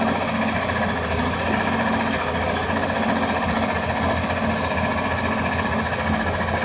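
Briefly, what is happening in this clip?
Doosan DX300LC excavator's diesel engine running steadily under hydraulic load as the rock drill mast on its boom is swung and the machine slews.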